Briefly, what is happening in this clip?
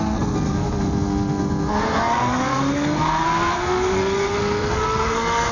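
BMW M1000RR's inline-four engine in a roll-on pull. It cruises steadily.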